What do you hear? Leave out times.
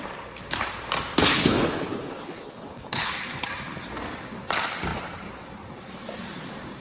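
Ice hockey goalie drill: a dozen or so sharp knocks of pucks and sticks against the goalie's pads and the ice, mixed with skate blades scraping.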